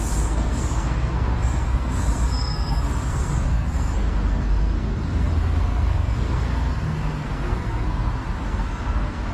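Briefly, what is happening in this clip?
City road traffic with buses and cars passing: a steady low engine and tyre rumble.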